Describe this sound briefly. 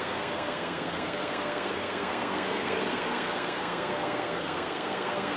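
Shark Navigator upright vacuum running over carpet and picking up crunchy grit embedded in the pile.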